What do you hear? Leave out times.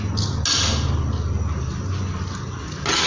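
Spatula scraping and knocking against a large metal wok while rice noodles are tossed.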